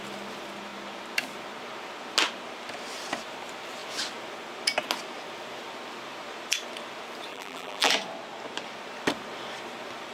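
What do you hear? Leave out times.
Hands handling a plastic freeskate and small metal flashlights on a cutting mat: about a dozen irregular clicks and knocks over a steady hiss.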